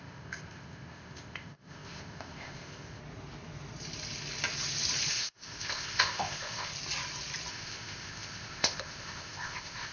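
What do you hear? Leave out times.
Vegetables sizzling in hot oil in a wok as they are stir-fried, with scattered sharp clicks and scrapes of the utensil against the pan.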